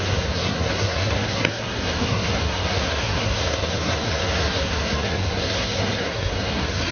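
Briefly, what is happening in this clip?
Steady rumbling roar of a freight train's steel wheels on the rails as the last loaded steel-coil cars pass and move away.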